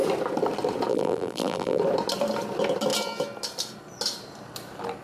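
Chopped okra, eggplant and squash tumbling from a metal mixing bowl into a large metal stockpot, the pieces clattering in. The bowl knocks and scrapes against the pot, with a brief metallic ring a little after two and a half seconds in.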